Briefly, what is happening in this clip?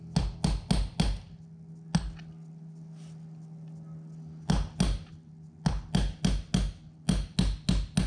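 Hammer tapping a pin punch to drive a part home in a Brembo brake caliper.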